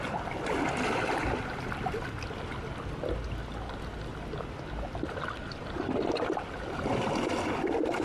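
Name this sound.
waves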